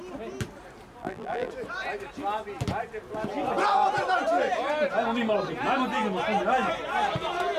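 Many overlapping male voices of football players and spectators shouting and calling, louder and busier from about halfway through, with two sharp knocks in the first half.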